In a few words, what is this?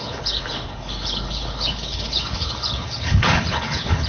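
bird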